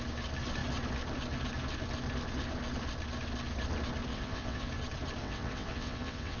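Logan metal lathe running steadily with a flycutter spinning in the chuck, taking a light milling cut about five thousandths deep on metal held in a vise; a constant machine drone with a steady hum and no pauses.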